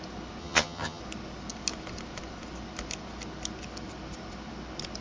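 Scattered light clicks and taps of a paintbrush and fingers working over a painted plastic model truck, with one sharper click a bit under half a second in and a quick run of small clicks near the end, over a low steady hum.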